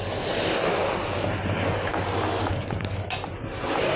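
Tailor's pressing iron sliding and pressing over the woollen jacket cloth, a steady hiss that swells twice, with one sharp click about three seconds in.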